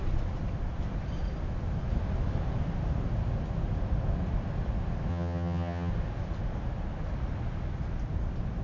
Chapel Fields, Helperthorpe, Malton, UK - inside poly tunnel ... outside approaching storm ...
inside poly tunnel ... outside approaching storm ... lavalier mics clipped to sandwich box ...
3 March 2019, 21:00